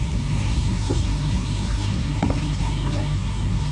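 A steady low hum, with light water sloshing and a couple of faint knocks as a long-handled fish net is worked through a plastic tub of water.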